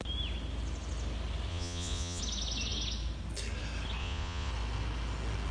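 Steady outdoor background noise with a low rumble, and small birds calling: a short chirp near the start, a rapid high trill about one and a half to two and a half seconds in, and another brief chirp near the end, with a single sharp click about three and a half seconds in.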